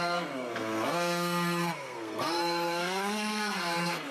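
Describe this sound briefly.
Gas-powered RC truck's two-stroke engine revving up and dropping back over and over as it is driven, with a few longer held pulls.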